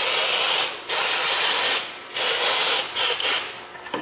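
Aerosol spray can hissing through its straw into a Mikuni snowmobile carburetor, cleaning it out. Three spray bursts of about a second each, then two short squirts near the end.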